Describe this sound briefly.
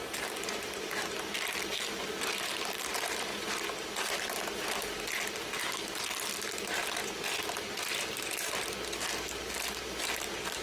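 Clams in their shells clattering against each other and the pan as they are stirred with a spatula while cooking. The clicks are dense and irregular, over a steady low hum.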